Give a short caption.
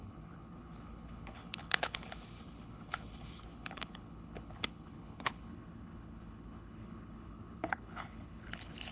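Scattered light clicks and taps of kitchen handling over a low hum.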